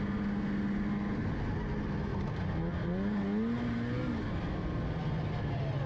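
Snowmobile engine running at a steady pitch, revving up about three seconds in, then easing back to a lower, steady note.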